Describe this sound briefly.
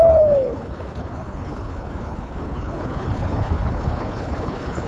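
Steady rush of a shallow, rippling river.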